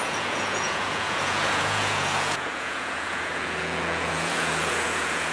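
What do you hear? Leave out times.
Steady road traffic noise: car engines running and tyres on the roadway.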